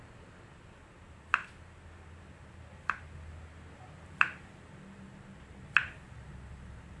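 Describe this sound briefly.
Kitchen knife blade knocking on a wooden cutting board as each thin slice of tempeh is cut through.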